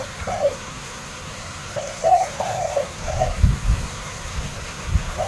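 A dove cooing a short phrase of several soft notes, twice, with a third phrase starting near the end, over gusts of wind buffeting the microphone.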